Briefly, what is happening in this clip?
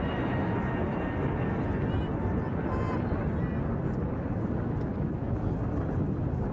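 An aircraft passing overhead: a loud, steady roar through the whole stretch, with faint voices under it.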